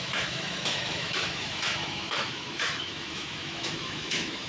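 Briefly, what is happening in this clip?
Irregular clicks and knocks of hard plastic being handled: a washing machine's plastic lid is opened and parts in the tub are moved.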